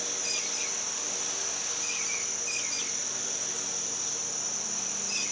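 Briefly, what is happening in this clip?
Steady high-pitched insect chorus.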